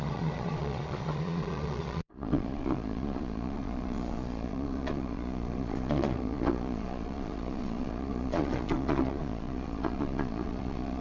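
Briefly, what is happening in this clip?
Hitachi Zaxis mini excavator's diesel engine running steadily as it digs and spreads soil, with scattered knocks and clanks from the bucket working the dirt and stones.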